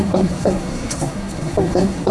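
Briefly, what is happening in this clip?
A stylus tapping and scraping on a pen screen as words are handwritten.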